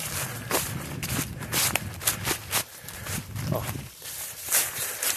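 Footsteps of a person walking briskly through dry fallen leaves on a forest floor, each step a rustling crunch, about two a second.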